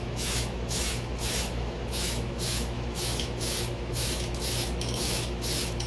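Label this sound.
spray paint can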